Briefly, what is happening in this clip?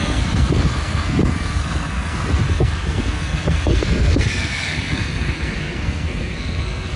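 Wind buffeting the microphone in gusts, over the sound of cars driving along a snow-covered road.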